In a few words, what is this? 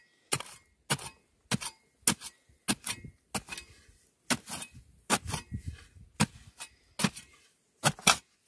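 spade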